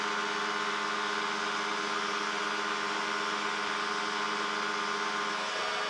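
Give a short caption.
Challenger II ultralight's fan-cooled two-stroke pusher engine and propeller running steadily at climb power, a constant drone over heavy hiss.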